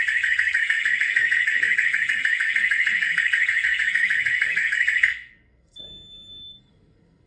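Fire alarm sounder going off in alarm with a loud, fast-pulsing high tone. It cuts off suddenly about four and a half seconds in as the alarm is silenced at the control panel, followed by a short faint beep.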